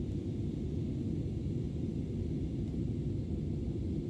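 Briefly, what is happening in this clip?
Jet airliner cabin noise in flight, heard from a window seat: a steady, deep, even rumble with little high end.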